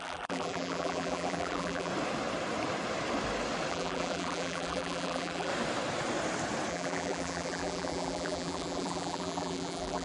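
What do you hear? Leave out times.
Steady rush of a creek's flowing water.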